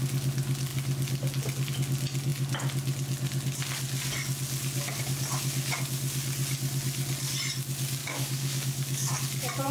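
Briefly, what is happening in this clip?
A metal slotted spatula stirring and scraping fried rice around a nonstick pan over the heat, with sizzling and sharp scrapes against the pan.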